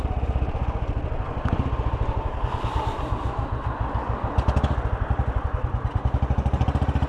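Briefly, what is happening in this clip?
Motorcycle engine running as the bike pulls away and rides along the road.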